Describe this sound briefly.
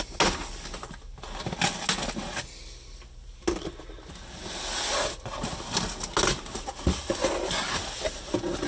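A taped cardboard shipping box being cut open and unpacked by hand: irregular scraping, tearing and rustling of tape and cardboard flaps.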